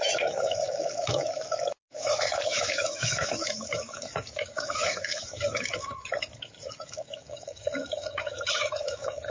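Taro-root tamarind stew simmering in a pan, bubbling with many small irregular pops and plops.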